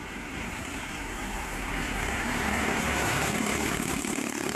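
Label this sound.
truck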